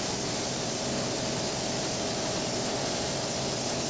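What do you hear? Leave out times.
Gravity-feed paint spray gun hissing in several long passes, the hiss breaking off briefly between passes as the trigger is released, over a steady machine hum.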